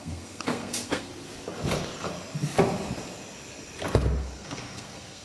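Clicks and knocks from a lift's doors and door hardware, ending about four seconds in with a heavy thud as the hinged landing door swings shut.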